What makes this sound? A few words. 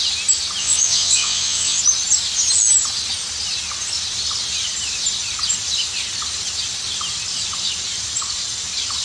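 songbirds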